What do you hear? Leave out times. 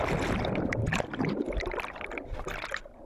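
Jet ski engine running steadily at speed over wind and water spray.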